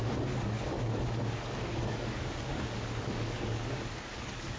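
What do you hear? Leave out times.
Steady rain falling.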